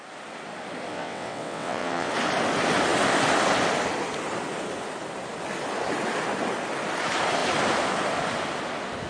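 Surf breaking and washing up a sandy beach, swelling and easing every few seconds, with wind on the microphone.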